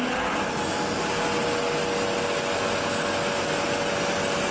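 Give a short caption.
Biesse Rover 24 CNC machining centre running as it bores holes in kitchen cabinet panels: a steady loud whir of the spindle and dust extraction.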